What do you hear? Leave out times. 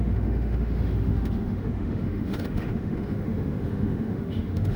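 Steady road noise of a car heard from inside the cabin while driving: an even low rumble of engine and tyres on the road.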